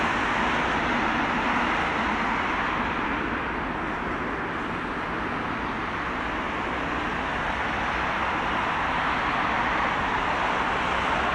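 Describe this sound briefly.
Boeing 777F's GE90 turbofan engines running at low power as the freighter rolls slowly after landing: a steady jet rush.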